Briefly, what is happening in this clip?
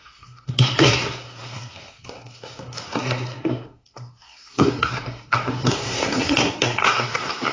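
Plastic handling noise from a canister vacuum cleaner being put together: clicks, knocks and rustling as its corrugated hose is worked into the inlet on the body.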